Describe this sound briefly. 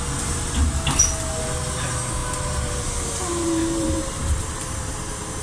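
Riding inside a moving city bus: a steady low rumble from the engine and road, with whining tones that slide down in pitch, and a few short rattles.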